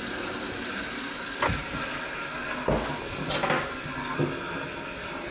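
Toilet tank filling with water through its fill valve for the first time, a steady hiss of running water. Several sharp knocks and clicks stand out over it between about one and a half and four and a half seconds in.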